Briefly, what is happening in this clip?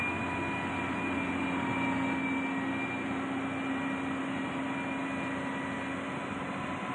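Heavy road-construction machinery running.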